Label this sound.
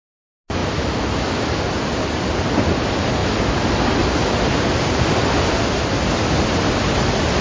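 ocean surf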